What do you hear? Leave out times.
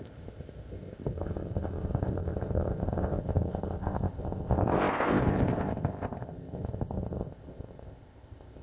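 Gusty wind buffeting the phone's microphone: a low rumble that swells and drops with each gust.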